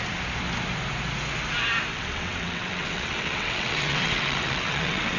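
Steady rumble and hiss of traffic-like background noise with a low hum, and a brief high squeak about two seconds in.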